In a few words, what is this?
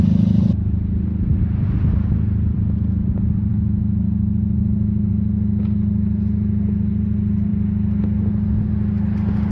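rumble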